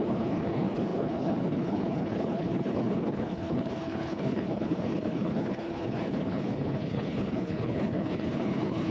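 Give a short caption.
Yamaha R6's inline-four engine running at a steady cruising pace over a wide rush of wind noise.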